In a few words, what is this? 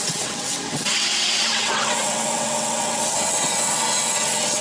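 wood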